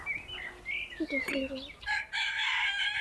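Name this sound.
rooster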